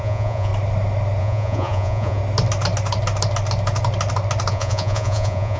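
Computer keyboard typing: a quick run of keystrokes, several a second, lasting about three seconds from near the middle, over a steady low hum.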